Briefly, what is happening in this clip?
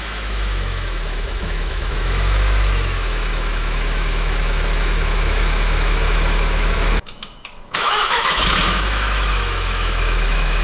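Rebuilt 2.0T FSI turbo four-cylinder engine of a MK6 VW Golf R being started for the first time.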